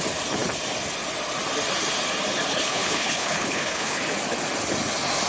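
Steady airport apron noise: a continuous, even rumble and hiss from jet aircraft and ground equipment, with no single distinct event.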